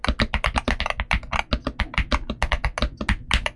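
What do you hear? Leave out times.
Boyi 66 Pro HE mechanical keyboard with linear Hall-effect switches being typed on quickly with both hands.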